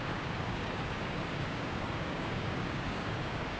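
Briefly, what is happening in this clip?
A large waterfall pouring at close range: a steady, unbroken rush of falling water.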